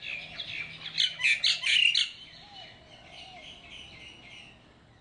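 Birds chirping and chattering, with a quick run of loud, sharp calls about one and a half seconds in, then softer chatter that fades away.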